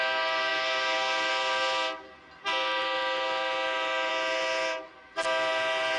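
Diesel locomotive's multi-note air horn blowing two long steady blasts of about two seconds each. A third blast starts just after a sharp click near the end.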